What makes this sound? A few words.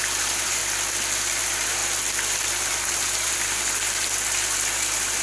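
rain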